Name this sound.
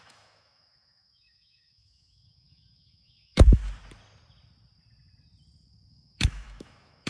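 rifle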